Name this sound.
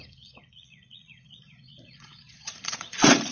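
liquid splash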